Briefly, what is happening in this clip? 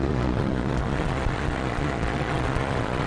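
Small motor of a camera-carrying model vehicle running hard, its pitch rising and falling again and again as it speeds up and slows, with scattered short knocks.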